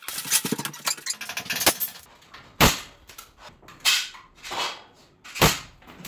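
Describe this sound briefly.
Metal ceiling track for a drywall partition frame being handled and fitted overhead.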